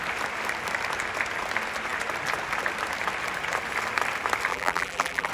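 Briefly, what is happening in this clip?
A stadium crowd applauding: many people clapping steadily, without cheering or chanting.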